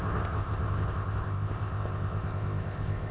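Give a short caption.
Bajaj Dominar 400's single-cylinder engine running steadily as the motorcycle rides a dirt track.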